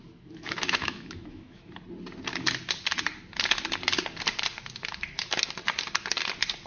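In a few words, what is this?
candy wrapper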